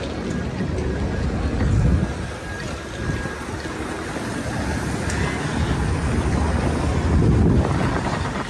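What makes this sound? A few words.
wind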